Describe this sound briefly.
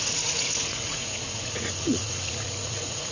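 Garden hose spray nozzle spraying a steady stream of water onto a person's face.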